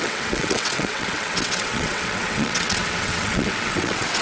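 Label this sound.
motorcycle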